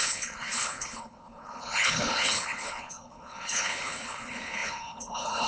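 A man breathing audibly close to a headset microphone: about four slow breaths, each a second or so long.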